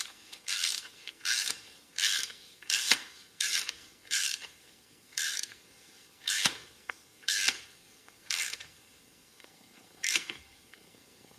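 Hand ratchet clicking in about a dozen short runs, one on each back-swing, as a 10 mm hex bit on an extension tightens the cone onto the jet pump.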